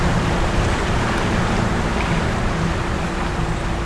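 Steady wash of flowing river water, with a constant low hum underneath.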